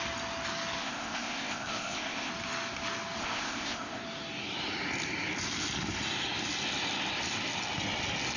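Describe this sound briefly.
Shark vacuum running with its crevice tool sucking up dirt and small hard debris, which crunches and rattles rapidly up the wand.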